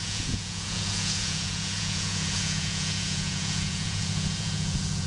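John Deere 8230 tractor's six-cylinder diesel engine running steadily under load as it pulls a Horsch seed drill across the field, with a constant hiss above the engine note.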